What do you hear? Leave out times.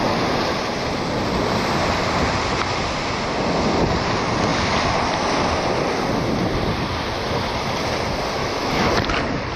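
Whitewater rapids rushing loudly and splashing around a kayak's bow as it paddles through the waves, with spray hitting the microphone.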